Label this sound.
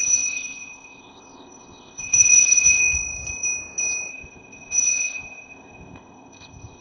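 altar bell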